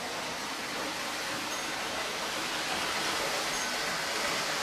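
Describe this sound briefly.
Lionel O-gauge model trains running on three-rail tubular track: a steady metallic rumble of wheels and motors that swells and fades several times as trains pass close by.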